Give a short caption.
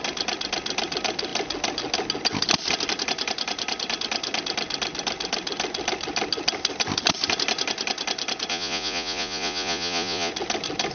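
Stuart Little Major hit-and-miss engine running: a fast, steady mechanical clatter as the flywheel carries it round.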